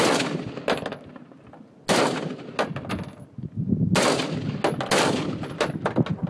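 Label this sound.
rifle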